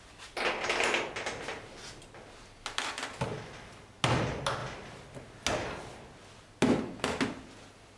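Steel parts of a diesel injector clamping device being handled on a steel workbench: a scraping rattle about half a second in, then a series of sharp metal clanks and knocks as plates and tools are picked up and set down.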